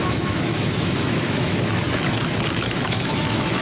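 Steady, fairly loud noise with a low rumble underneath, unbroken and without distinct events.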